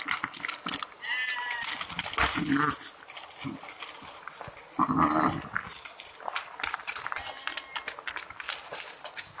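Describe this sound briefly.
Two rams fighting.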